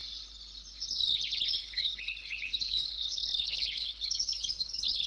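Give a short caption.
Many birds chirping and twittering together in a continuous chorus of short, overlapping high calls.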